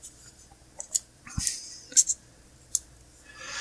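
A few faint, short metallic clicks, irregularly spaced, as the magnetic stainless-steel button caps of a fidget spinner are fitted back onto its bearing; otherwise near silence.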